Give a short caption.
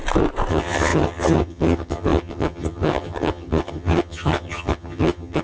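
Close-miked crunching and chewing of shaved ice heavily coated in purple sweet potato powder.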